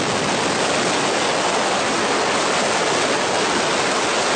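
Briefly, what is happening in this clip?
Steady rushing noise of a helicopter in flight, heard from the cabin: a constant wash of air and engine noise with no clear rotor beat.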